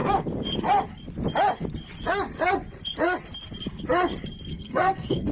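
Dogs barking repeatedly in play while wrestling, short barks coming about two a second.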